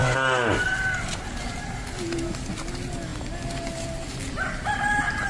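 Farm animal calls: a loud, low call about a second long at the start, then fainter chicken and rooster calls, with a held call near the end.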